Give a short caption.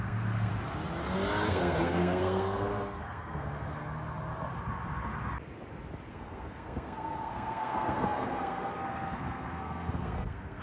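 A series of cars accelerating hard away from a car meet, one after another, each engine's pitch climbing, dropping at a gear change and climbing again before fading, with the hiss of road traffic between passes.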